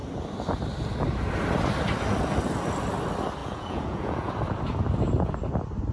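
Road traffic: a car passing, with wind buffeting the microphone.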